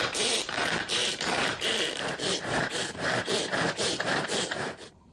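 Kuhn Rikon hand-powered pull-cord food chopper chopping scallions, cilantro and garlic: a rapid rhythmic whirring and scraping, about three strokes a second, as the cord is pulled again and again. It stops about five seconds in, and a single click follows.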